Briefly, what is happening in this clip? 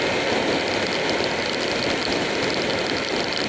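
Buell 1125R's 1125 cc V-twin engine pulling hard.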